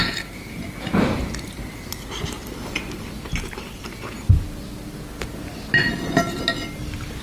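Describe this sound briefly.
A few sparse clinks of tableware on a ceramic plate, ringing briefly.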